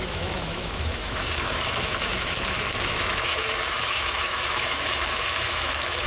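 Onion and tomato masala sizzling steadily in hot oil in a clay pot; the sizzle grows a little stronger about a second in as raw chicken pieces go into the pan.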